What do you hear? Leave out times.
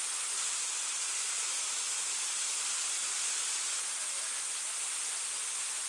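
Waterfall spilling over rock tiers into a pool.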